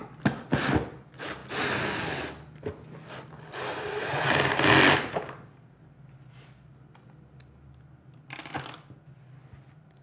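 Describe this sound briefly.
Plastic housing parts of a Dyson DC37 vacuum cleaner being handled and pressed into place.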